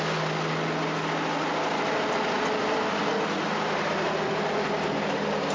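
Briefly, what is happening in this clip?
Freightliner dump truck's Cummins diesel engine idling.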